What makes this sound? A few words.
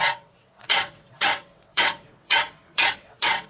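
hammer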